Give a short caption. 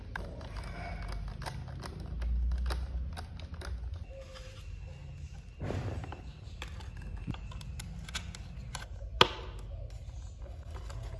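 Hands handling and fitting together the painted parts of a homemade model excavator arm: scattered light clicks, knocks and rubbing.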